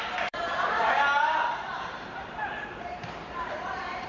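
Several voices shouting and talking over one another, loudest in the first couple of seconds, with a momentary dropout in the audio about half a second in.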